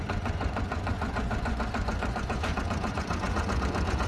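Motorboat engine running steadily, a low drone with a fast even pulse.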